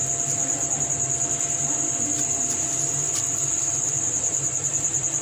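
A steady high-pitched pulsing trill, with a few faint clicks of a small knife cutting the cap out of a peeled round gourd (tinda).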